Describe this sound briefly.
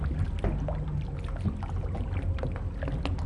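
Motorboat engine running low and steady as the boat comes in slowly at idle speed, with scattered small clicks over it.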